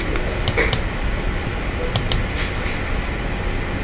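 A few light computer-mouse clicks, scattered and irregular, over a steady low background hiss.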